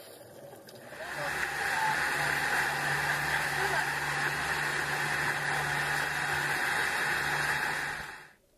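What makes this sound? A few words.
boat engine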